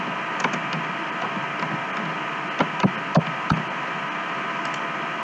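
Clicks of a computer mouse and keyboard: a single faint click about half a second in, then four sharper clicks in quick succession around the middle, over a faint steady hum.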